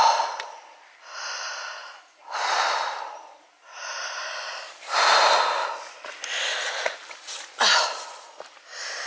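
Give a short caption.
A hiker's hard, heavy breathing as she climbs a steep slope with a full pack.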